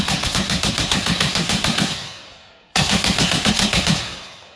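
Browning M2HB .50 BMG heavy machine gun firing full auto in two bursts at roughly nine rounds a second. The first burst runs to about two seconds in; the second, shorter burst comes about a second later. Each burst ends in an echo that dies away.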